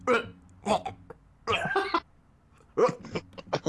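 Laughter and short gagging, retch-like vocal noises from a man on an online voice call, made in disgust as if the thought has made him sick.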